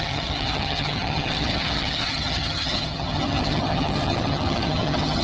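Homemade circular sawmill ripping a large sengon (albizia) log lengthwise. Its engine runs steadily under load, with the steady high hiss of the big blade cutting through the wood.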